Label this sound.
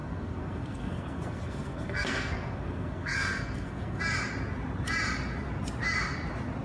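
bird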